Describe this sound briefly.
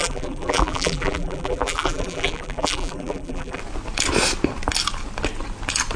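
Close-miked chewing of a soft bread pastry with a crumbly coating and a mochi filling: a steady string of short mouth clicks and squelches.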